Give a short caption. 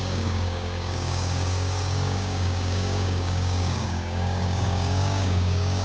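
Small petrol brush cutter running at working speed, its line head cutting grass.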